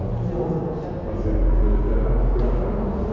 Brussels, Chaussée dAlsemberg, laboratory waiting room
Some inner field recordings as its still freezing outside :)
there is a nice reverb in this laboratory waiting room.
PCM-M10, internal microphones.